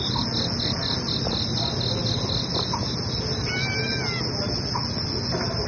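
Crickets chirping in a steady, even rhythm of about seven pulses a second, over a constant high insect hiss. A short wavering whistled call comes in about three and a half seconds in.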